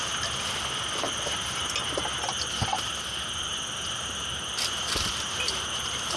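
Steady, high-pitched chirring of an outdoor insect chorus, with a few faint clicks and taps scattered through it.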